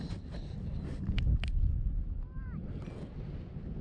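Wind buffeting a helmet- or harness-mounted action camera's microphone, a low rumbling rush, louder about a second in, with scattered clicks and rustles from gloves and gear handled right next to it.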